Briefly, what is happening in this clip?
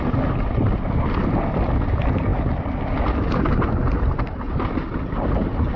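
Wind rushing over a GoPro's microphone as a mountain bike descends a rough trail, with the tyres rumbling and many sharp clicks and knocks as the bike rattles over the bumps.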